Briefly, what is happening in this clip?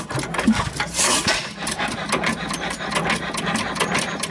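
6 hp Associated hit-and-miss gas engine running.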